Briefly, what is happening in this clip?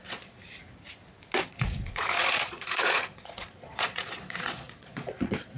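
A crinkly plastic wrapper being crumpled and handled, crackling in irregular bursts.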